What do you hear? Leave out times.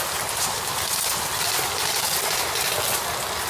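Airsoft guns firing in bursts of rapid clicks, with indistinct voices shouting.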